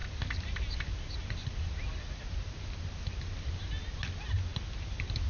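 Sharp smacks of a beach volleyball being struck by hand, a few light ones and one loud hit about four and a half seconds in, over a steady low rumble and faint distant voices.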